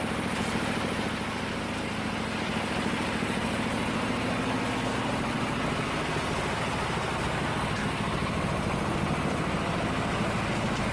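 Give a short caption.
An engine running steadily at idle.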